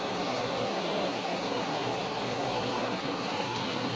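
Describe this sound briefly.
Automatic wall-rendering machine running with a loud, steady mechanical noise as its plastering carriage climbs the aluminium mast.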